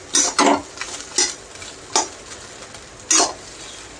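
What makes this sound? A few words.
spatula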